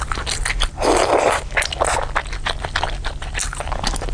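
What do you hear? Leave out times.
Close-miked eating.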